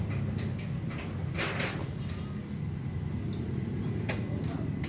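Hyundai Starex engine running with a steady low rumble, with several sharp clicks and knocks over it.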